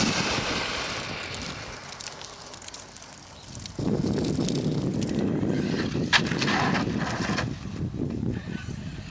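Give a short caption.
HPI Savage Flux HP brushless electric RC monster truck driving on gravel in several bursts of throttle, its motor and gears whining up in pitch as it accelerates, with its tyres crunching over the gravel.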